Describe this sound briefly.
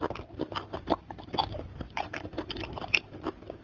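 Close-miked eating sounds.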